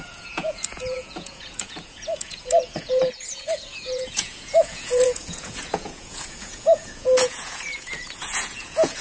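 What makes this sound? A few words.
cuckoo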